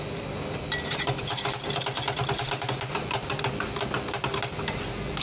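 Metal spatula rapidly chopping and tapping on a frozen steel cold plate, mixing cream for Thai rolled ice cream. The quick, irregular metallic clicking starts about half a second in, several strikes a second, over a steady hum.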